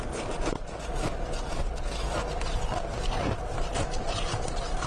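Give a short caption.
Biting and chewing freezer frost and hard ice: a dense, irregular run of sharp crunches and crackles.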